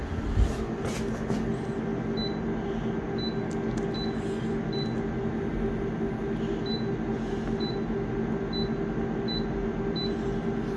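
Photocopier touchscreen giving a short high key beep at each finger tap, about nine beeps spaced roughly a second apart, over the machine's steady hum. A single thump comes about half a second in.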